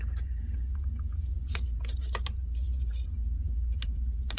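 A few small, sharp clicks and soft paper rustles as metal tweezers tuck a paper sticky note under a laptop's battery connector to keep the battery isolated, over a steady low hum.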